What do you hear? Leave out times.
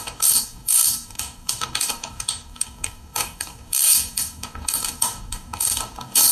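Hand ratchet clicking in short bursts as 10 mm bolts are turned out of a Honda CB550 cylinder head.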